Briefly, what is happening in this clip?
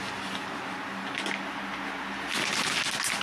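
Clear plastic bag crinkling and rustling as it is handled around a foam model-aircraft wing, in two spells with a quieter pause between.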